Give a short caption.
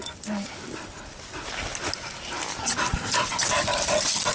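A dog close by, sniffing and panting among irregular rustling and scuffing of dry leaves and grass, louder in stretches.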